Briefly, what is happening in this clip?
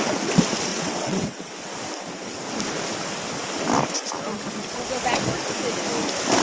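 River water rushing over rocks around a raft in a shallow rapid.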